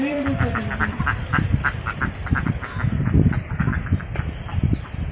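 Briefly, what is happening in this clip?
A large flock of domestic ducks quacking, many short overlapping calls.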